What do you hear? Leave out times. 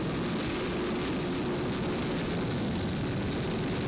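Yamaha R15 V3's 155 cc single-cylinder engine accelerating hard through the gears.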